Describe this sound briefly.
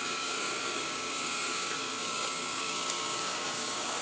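Electric hair clippers buzzing steadily as the blade is run over a nearly bald scalp, cutting close stubble against the grain.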